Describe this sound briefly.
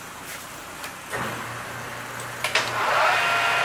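Engine lathe starting up.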